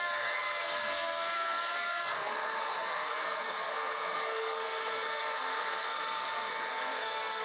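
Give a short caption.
Power tool cutting wood, starting abruptly and running steadily, its whine drifting up and down in pitch as it works through the wood.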